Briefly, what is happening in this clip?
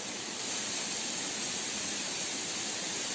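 Steady rush of a waterfall: an even, unbroken hiss of falling water.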